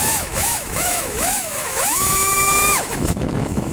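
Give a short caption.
Eachine Wizard X220 racing quadcopter's brushless motors and propellers whining as heard from the craft itself, the pitch swooping up and down quickly as the throttle changes, over rushing wind.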